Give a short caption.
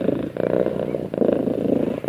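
Domestic cat purring steadily close to the microphone while being stroked on the head.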